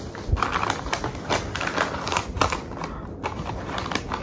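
Paper gift wrapping being handled and unwrapped, crinkling and crackling in irregular small clicks.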